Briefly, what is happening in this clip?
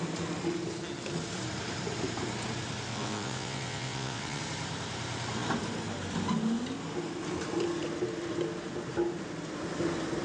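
Road roller's engine running steadily.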